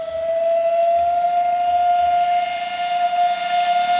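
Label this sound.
steam whistle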